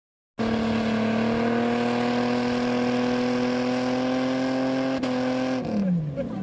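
Jeep Wrangler's engine revving hard and held at high revs while the Jeep is bogged in mud, its pitch creeping slowly upward. It cuts in after about a second of silence, and the revs fall away quickly about five and a half seconds in, with voices over the end.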